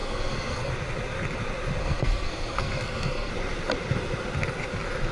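Surf kayak hull scraping and rumbling as it slides over wet sand, pushed along by hand, with two sharp knocks, the second about three and a half seconds in being the louder.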